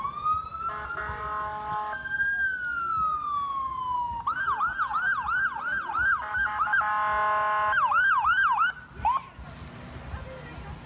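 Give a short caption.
Fire truck siren: a rising wail, a slow falling sweep.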